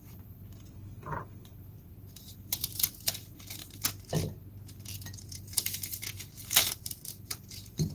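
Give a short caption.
Crisp lettuce leaves being cut and pulled apart in the hand with a small knife: short crackling snaps in irregular runs, with a few soft knocks in between.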